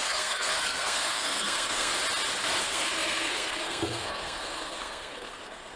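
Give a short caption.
Hot water poured into a hot stainless-steel pan of freshly toasted rice.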